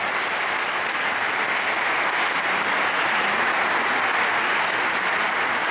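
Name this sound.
applause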